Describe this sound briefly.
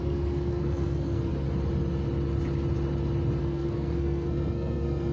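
Cabin noise of a LiAZ 5292.67 city bus under way, heard from inside: its YaMZ-53624 CNG engine and drivetrain hum steadily.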